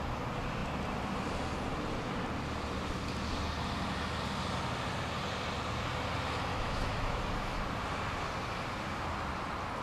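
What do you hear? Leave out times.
Tram running along its track with a steady rumble of wheels and motor, slowly getting quieter over the stretch.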